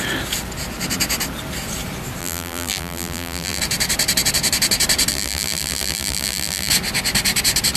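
Pink coloured pencil shading along the edge of a drawing on paper, pressed firmly to lay down a dark shadow line. The strokes are faint, quick and back-and-forth, several a second, and begin about three and a half seconds in.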